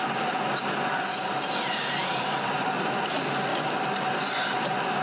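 Small lathe running while a twist drill bores into a spinning brass workpiece: a steady machine hum with a high squeal from the cut that dips in pitch and climbs again, then a second, shorter squeal near the end.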